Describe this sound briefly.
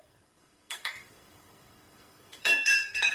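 Glassware being handled on a table: a glass mason jar with a metal screw lid and a glass mug give about a dozen separate clinks and knocks.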